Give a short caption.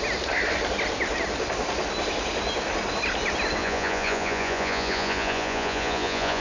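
Small birds chirping and singing, over a low steady rumble from a steam train approaching in the distance.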